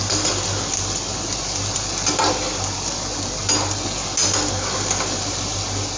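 Batter-coated chickpeas deep-frying in hot oil with a steady sizzle, while a perforated steel skimmer stirs them and clinks against the pan about five times, most sharply a little past four seconds in.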